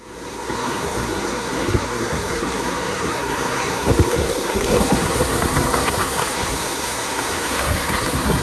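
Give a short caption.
2021 OxBox heat pump outdoor unit running in heat mode: a steady mechanical hum from the compressor and condenser fan.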